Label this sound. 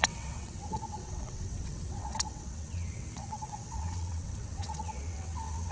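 bird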